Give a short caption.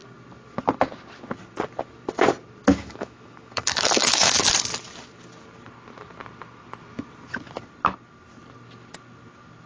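Plastic wrapping and film from iPhone boxes crinkling and tearing as they are unwrapped by hand, in three rustling bursts.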